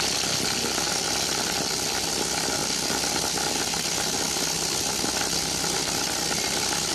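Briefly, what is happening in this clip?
Stuart ST single-cylinder oscillating model steam engine running steadily on steam with a fast, even beat.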